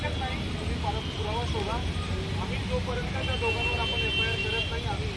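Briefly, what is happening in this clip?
Several people talking at once, their voices indistinct, over a steady low background rumble.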